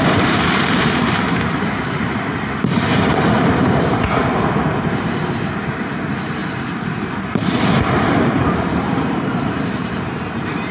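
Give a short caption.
Aerial fireworks shells bursting in a public display.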